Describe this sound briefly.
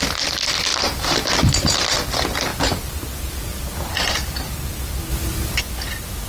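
Plastic bag of LEGO parts crinkling as it is handled and rummaged through, with scattered sharp clicks.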